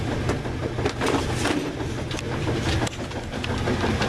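A steady low mechanical hum with scattered irregular clicks and knocks over it.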